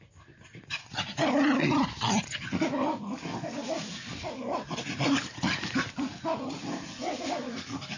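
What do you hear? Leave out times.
Dog growling in play while tugging at a wooden stick. The growling comes in long rough stretches. Scuffling and sharp clicks run between them.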